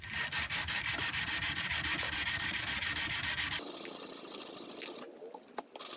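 Oiled 110-grit sandpaper rubbed by hand across the clip of a steel knife blade, in quick, even back-and-forth strokes. About three and a half seconds in, the sound turns thinner and hissier, with a short break near the end.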